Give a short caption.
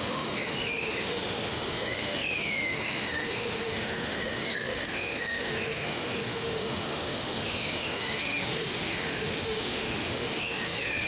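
Nature soundscape of many birds chirping and calling in short sliding notes, with insects buzzing now and then, over a steady background hiss.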